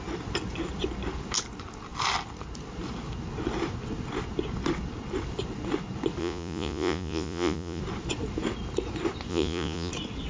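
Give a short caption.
Close-up eating sounds of macarons being bitten and chewed, their crisp shells crunching. Scattered sharp clicks and taps run throughout.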